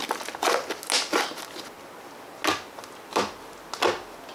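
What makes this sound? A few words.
slime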